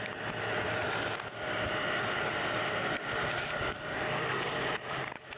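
Electric heat gun running steadily, its fan motor giving a constant whine over rushing air as it warms carbon fiber vinyl film to make it pliable for forming.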